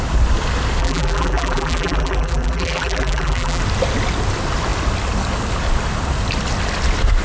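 Calm seawater lapping gently at rocks along the shoreline, with a few soft splashes about one and a half to two and a half seconds in and again near the end. A steady low rumble of wind on the microphone runs underneath.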